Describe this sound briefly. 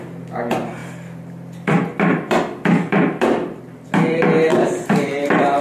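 Tabla played by hand.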